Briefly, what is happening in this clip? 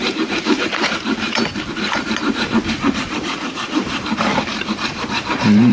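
Knife and fork cutting roasted peppers in a stainless steel bowl: irregular scraping and sawing strokes with light clinks of metal on the bowl.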